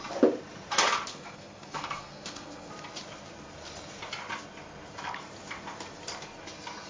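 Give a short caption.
Cocker spaniel puppies scrabbling about on newspaper over a tiled floor: scattered rustling, clicking and clattering, with a few short animal calls.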